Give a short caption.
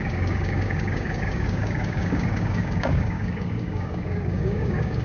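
Vehicle engine idling with a steady low hum.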